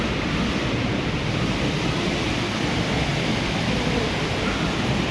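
Indoor floor fountain's many small water jets splashing steadily into its shallow pool, an even rush of water.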